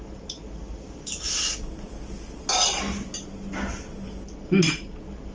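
Metal spoon scraping and clinking on a ceramic plate as rice is scooped up and eaten, with several short breathy rustles between. The loudest is a sharp knock about four and a half seconds in.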